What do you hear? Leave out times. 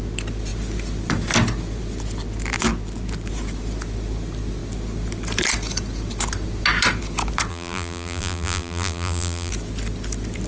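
Hands handling small plastic containers and toys: scattered soft clicks and taps.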